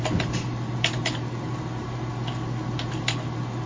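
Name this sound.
keyboard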